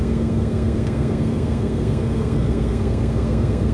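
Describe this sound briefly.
Jet airliner cabin noise in flight, heard from inside the cabin: a steady rush of engine and airflow noise with a constant low hum and a faint higher whine.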